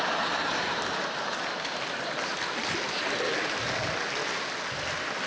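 A church congregation laughing and applauding in response to a joke. The sound swells at the start and then carries on at a slightly lower level.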